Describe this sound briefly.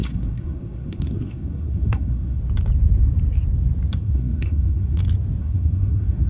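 Scattered sharp clicks and crisp snaps of a small knife cutting around the stem of a yellow bell pepper to core it.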